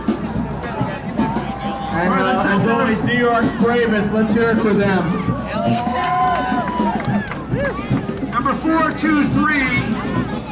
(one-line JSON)
{"title": "Surf Ave, Brooklyn, NY, USA - Coney Island Mermaid Parade, 2019", "date": "2019-06-22 14:31:00", "description": "Coney Island Mermaid Parade, 2019\nZoom H6", "latitude": "40.58", "longitude": "-73.99", "timezone": "America/New_York"}